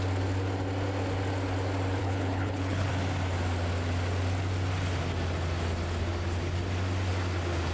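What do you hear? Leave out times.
Prinoth AHWI Raptor 800 tracked forestry mulcher working, its 640 hp diesel engine running with a loud, steady drone while the rotor head grinds stumps and brush.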